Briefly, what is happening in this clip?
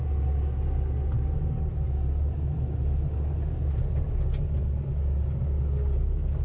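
Volvo EC220DL hydraulic excavator's diesel engine running steadily while digging, heard from inside the cab as a loud low drone, with a few light knocks along the way.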